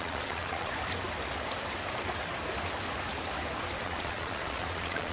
The river flow @ Vrazji prolaz, Skrad.